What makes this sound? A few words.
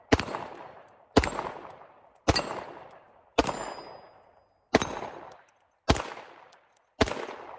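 pistol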